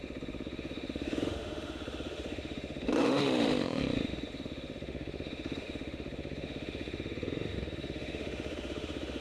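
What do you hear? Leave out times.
Off-road dirt bike engine idling steadily, with the throttle blipped in short revs.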